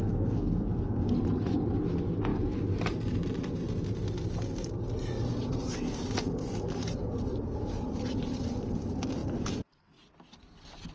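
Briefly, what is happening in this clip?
Crackles, clicks and scrapes of a black rubbery trim or sound-deadening piece being worked loose by hand from a car floor, over a loud, steady low rumble.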